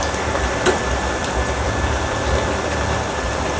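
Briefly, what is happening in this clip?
Chaklis deep-frying in hot oil in a kadhai on a low flame.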